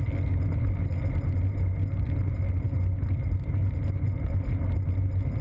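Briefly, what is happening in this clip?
Steady low rumble and hum of a bicycle rolling over wet pavement, picked up through the seat post by a GoPro Hero 2 mounted there: muffled tyre and road vibration rather than distinct sounds.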